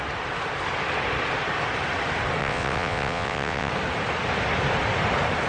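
Chicken drumsticks sizzling on the hot grate of a charcoal kettle grill as they get a final sear: a steady, even hiss.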